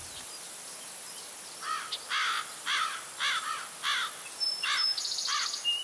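Soundtrack nature ambience: after a quiet start, a run of about eight short chirps, roughly two a second, with a faint fast high trill near the end.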